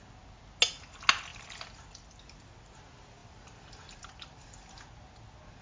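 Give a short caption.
A spoon serving creamy salad into a glass bowl: scattered light clinks of the spoon against the glass, with soft scooping and squishing sounds in between.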